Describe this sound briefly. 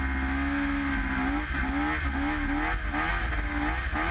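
Snowmobile engine running hard through deep snow, its pitch rising and falling again and again as the throttle is worked, over a steady low rumble.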